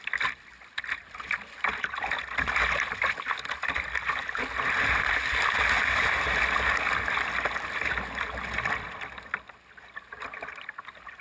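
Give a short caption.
Whitewater rushing and splashing around a kayak's bow, picked up at water level.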